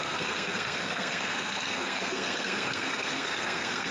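Steady, even rushing noise like running water, with a faint tick near the end.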